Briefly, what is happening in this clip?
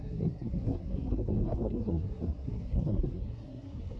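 Wind buffeting the microphone.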